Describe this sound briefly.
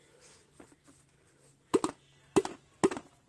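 Several sharp knocks, a few with a short ring, from the white steel go-kart wheels being handled.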